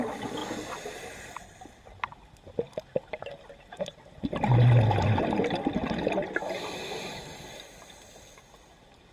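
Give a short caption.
A diver breathing through a scuba regulator underwater.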